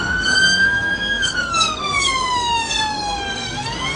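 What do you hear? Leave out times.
UK police vehicle sirens.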